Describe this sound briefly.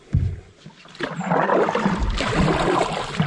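Canoe being paddled with a kayak paddle.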